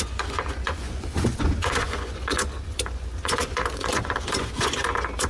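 Keys jangling, with a scatter of light clicks and taps as the ignition key is worked. No whirr from the starter motor follows: it does not spin, a starter that has failed.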